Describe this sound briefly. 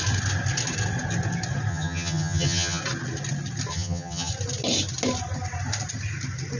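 Metal spatula stirring and scraping sabudana khichdi (tapioca pearls with crushed peanuts) around a nonstick frying pan, with a light sizzle of oil and irregular taps of the spatula against the pan.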